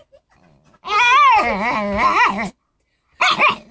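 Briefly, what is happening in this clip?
Petit Brabançon dog whining and moaning in three long bouts, its pitch wavering up and down: the dog complaining at a cat that has lain down on its spot.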